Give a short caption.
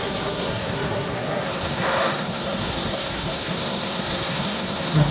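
Automatic sanding machine for wooden chair parts running with a steady hum, with a loud abrasive hiss each time a wooden part is sanded.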